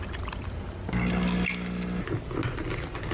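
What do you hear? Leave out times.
Ice cubes dropped into a stainless steel tumbler, a quick run of ringing clinks.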